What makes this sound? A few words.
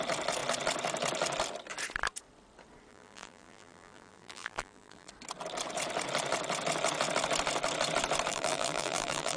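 sewing machine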